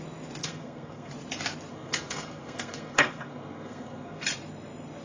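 Chopped dry fruits being sprinkled and pressed onto a chocolate-coated ice-cream bar: light, irregular clicks and ticks as nut pieces drop onto the plate, the sharpest a little after three seconds in.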